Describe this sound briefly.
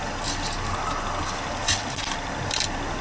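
Irregular small clicks and crackles of fingers working a two-part silicone mould and breaking away thin flash from the cured resin casting, a few sharper snaps among them.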